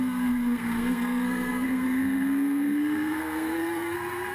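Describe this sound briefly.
Onboard sound of a BMW race motorcycle at speed on track: the engine note climbs slowly and steadily as the bike pulls hard.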